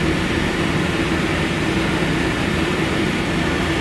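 Steady hum and noise of a brewery bottling line running, its conveyors and filler machinery carrying bottles, with an even low drone and no distinct impacts.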